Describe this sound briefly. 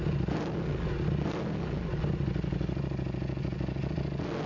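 Buell 1125R's 72-degree V-twin idling through an FMF Apex slip-on exhaust and revved with quick throttle blips, each a fast rise and fall in pitch.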